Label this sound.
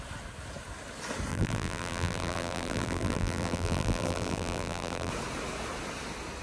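ocean waves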